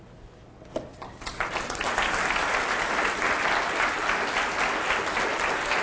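Audience applauding: the clapping starts about one and a half seconds in, builds quickly and then holds steady.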